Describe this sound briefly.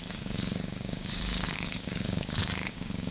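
Bengal kitten purring steadily, close to the microphone.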